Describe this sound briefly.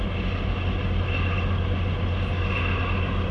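Steady deep drone of marine diesel engines from a harbour tug working against a large container ship's hull.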